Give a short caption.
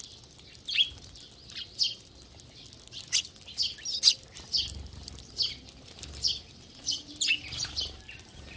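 A large flock of Eurasian tree sparrows chirping constantly in short, sharp, overlapping calls, with wings fluttering now and then as birds hop and fly in while feeding on the ground.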